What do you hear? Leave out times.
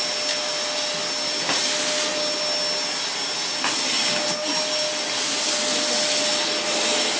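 Red canister vacuum cleaner running steadily with a high whine and suction hiss.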